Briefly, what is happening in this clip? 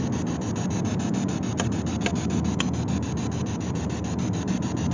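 Steady low rumbling noise inside a car, with rubbing handling noise on a handheld, foam-covered microphone held close to the face, and a faint steady high tone.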